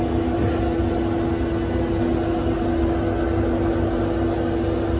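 Steady hum of central-heating plant machinery, the boiler and its circulating pumps running: one steady mid-pitched tone over a constant low rumble.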